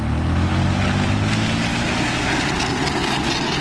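Front-wheel-drive van's engine revving hard under load as it drags a seized, flat rear wheel across dirt. About one and a half seconds in, a harsh scraping hiss from the dragged tyre and dirt joins the engine.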